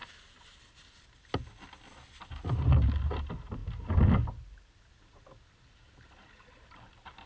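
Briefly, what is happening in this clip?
Scuba diver breathing through a regulator, heard underwater.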